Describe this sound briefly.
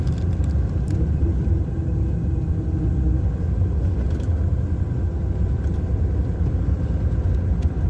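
Car driving along an open road, heard from inside the cabin.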